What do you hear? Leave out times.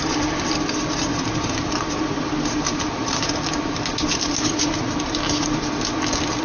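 Thin origami paper crinkling faintly between the fingers as it is folded and pinched into shape, in scattered small crackles and ticks over a steady faint hum.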